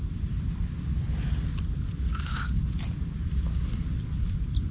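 A steady high insect trill runs throughout over a low rumble. About two and a half seconds in comes a short crunch as a small crab apple is bitten into.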